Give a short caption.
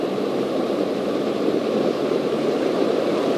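Cessna light aircraft in flight heard from inside the cockpit.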